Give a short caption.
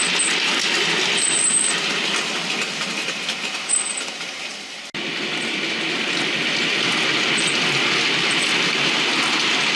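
OO gauge model trains running on the layout's track with a steady rumble and light clicking. A rake of goods vans fades away.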